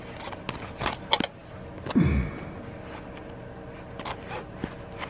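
Light, irregular metallic clicks and taps of a wrench working a bolt on the oil filter adapter of a GM 3.5L V6, swung only a short way at a time. About one and a half seconds in comes a short sound falling in pitch.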